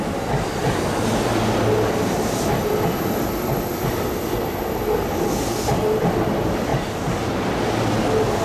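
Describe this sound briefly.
Keihin-Tohoku Line E233-series electric commuter train rolling past on curved track, a steady running rumble with wheel noise.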